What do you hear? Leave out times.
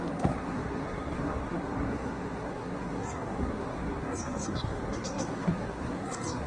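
Volvo C70 T5's retractable hardtop folding away into the boot and the boot lid closing, over a steady background noise.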